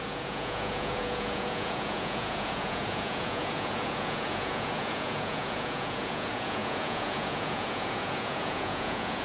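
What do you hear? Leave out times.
Steady loud roar of a running roller flour mill's machinery, with a faint steady hum under it.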